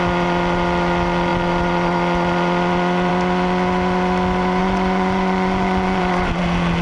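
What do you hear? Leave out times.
Sport motorcycle engine heard from the bike itself as it is ridden on a twisting road. Its pitch climbs and drops sharply several times with the throttle.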